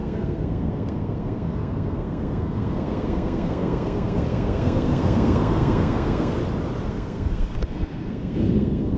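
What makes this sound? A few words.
ocean surf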